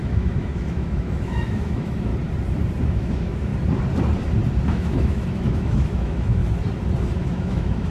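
Steady low rumble of a commuter train coach running along the track, heard from inside the coach. A few sharp clicks from the wheels over the rails come near the middle.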